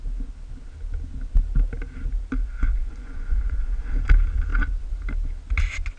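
Handling noise from an action camera being taken off a motorcycle mount: a heavy microphone rumble with scattered knocks, and a loud scraping rub with sharp clicks near the end.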